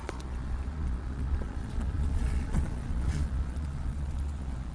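Car driving slowly, with a steady low engine and road rumble heard from inside the cabin.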